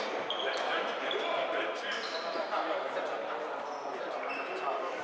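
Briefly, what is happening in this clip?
Handball game in a sports hall: the ball bouncing on the wooden floor, short high shoe squeaks, and players' voices echoing in the hall.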